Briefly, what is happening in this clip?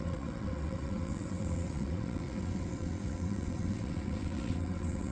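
A steady low mechanical rumble with a constant hum.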